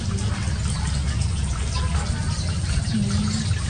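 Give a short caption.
Water running and splashing into a shallow frog-farm tank, with a steady low rumble beneath it and faint small splashes throughout.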